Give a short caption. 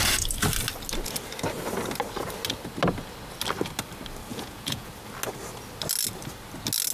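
Hand-tool work: a few knocks and handling thumps.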